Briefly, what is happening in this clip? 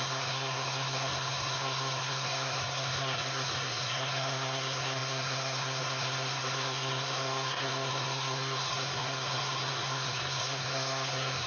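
A 500-watt ER11-collet spindle on a home-made drill press running steadily, a constant hum with a higher whine, while a tiny 0.25 mm bit is fed into copper-clad circuit board.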